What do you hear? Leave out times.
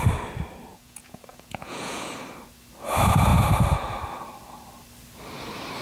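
A woman taking three slow, deep breaths close to a clip-on microphone: quiet inhales between louder, audible exhales.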